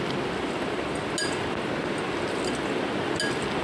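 Hand mixing small fish in a glass bowl, with sharp clinks against the glass about one and a half seconds in and again near the end.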